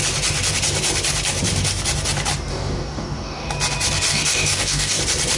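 Garlic clove grated on a flat metal hand grater: quick back-and-forth rasping strokes, about six a second, with a pause of about a second near the middle.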